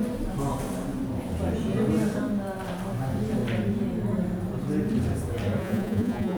Friedrich-Krause-Ufer, Berlin, Germany - Waiting – Ausländerbehörde (aliens registration office)
Waiting to be registered as an alien. Unlike other recent bureaucratic waits in Berlin this takes place in newer building – still huge – with smaller waiting spaces but which are absolutely packed with people, families, children, young babies - many are Turkish but there are others from the world over – and not nearly enough chairs. A queue winds out of the door. The sound is the constant murmuring of subdued conversation, people changing places, shifting positions, greeting familiar faces. Your interview number is displayed only visually (no sound alerts) on a pearly white screen. It is the room's focus. There's nothing to do except wait, play with your phone and keep an eye on the slowly changing black and red numbers. Many are there all day. Some start at 4am. But I'm lucky and a privileged European; my number appears after only 25min.